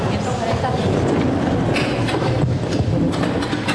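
Indistinct murmur of several voices in a large hall, with a few light knocks and clicks about halfway through.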